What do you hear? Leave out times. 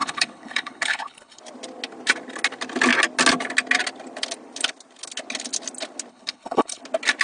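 Paper crafting handled by hand on a cutting mat: small paper pieces and stickers rustling and crinkling, with scattered light taps and clicks in short bursts and pauses between them.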